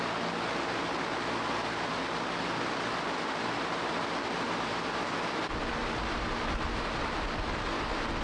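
A large drum fan running, a loud, steady rush of air with a low motor hum beneath it. About five seconds in, a louder, uneven low rumble takes over.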